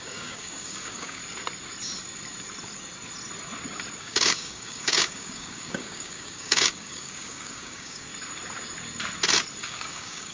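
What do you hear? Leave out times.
Steady high-pitched insect chorus of rainforest crickets or cicadas. About nine short, sharp clicks cut through it at irregular intervals, some in close pairs.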